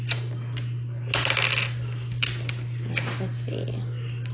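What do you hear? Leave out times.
Wooden Scrabble tiles clicking and clattering.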